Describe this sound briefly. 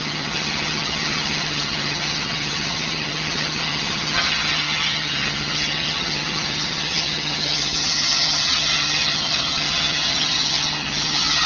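Large circular saw bench, belt-driven by a stationary engine, running steadily while its blade rips a waru log lengthwise.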